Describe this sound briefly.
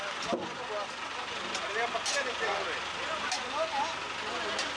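A heavy vehicle's engine running steadily, growing gradually louder, with occasional sharp knocks and men's voices in the background.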